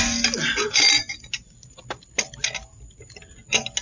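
Metal clanks and clinks from a steel cross lug wrench with a car-jack handle slipped over one arm as a cheater bar, being worked on a car's lug nuts to break them loose: two loud clanks about a second apart near the start, then lighter scattered clicks.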